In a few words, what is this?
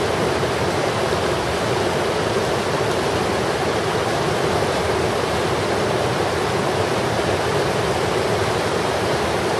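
creek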